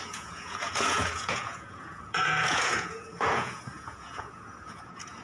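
Stainless steel plates clattering as they are handled, with banana leaves crinkling. There are two sudden loud knocks, one about halfway through and another a second later.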